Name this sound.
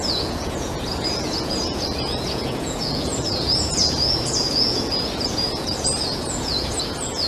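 songbirds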